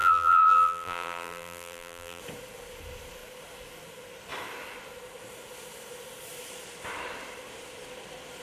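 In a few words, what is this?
steam locomotive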